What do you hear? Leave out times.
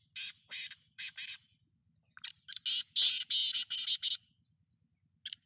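Female black francolin (kala teetar) calling: a run of short, harsh, rasping notes.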